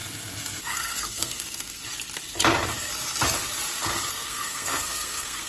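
Two steaks sizzling in a nonstick frying pan on a Coleman propane camp stove. A few sharp clicks and knocks from a fork against the pan come about halfway through as the steaks are turned over.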